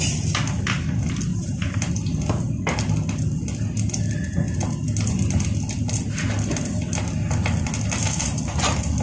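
Cumin seeds faintly crackling in hot mustard oil, a scatter of small pops and ticks throughout: the seeds spluttering as the tempering (tadka) takes.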